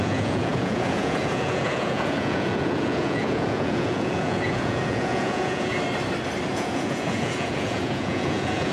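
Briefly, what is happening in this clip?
Double-stack intermodal container cars rolling past at close range: a loud, steady rumble and clatter of steel wheels on the rails, with brief high squeaks from the wheels now and then.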